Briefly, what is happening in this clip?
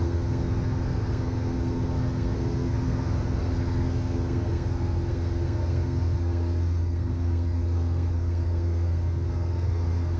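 Piper Warrior II's four-cylinder Lycoming engine and propeller droning steadily in cruise-like flight, heard inside the small cabin as a loud, even low hum with a few steady overtones.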